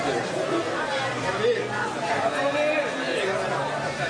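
Several people chatting and talking over one another, men's voices mixed together.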